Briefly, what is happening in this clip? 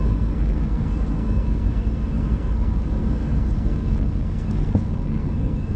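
Airbus A320's jet engines at takeoff thrust, heard from inside the cabin over the wing.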